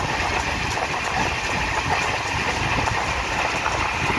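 Passenger train running at speed, heard from inside the coach: a steady noise of wheels on the track with faint clicks.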